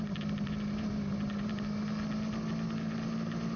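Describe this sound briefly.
Aprilia sport bike's engine running hard on a track lap, heard from on board with wind rush over the bike.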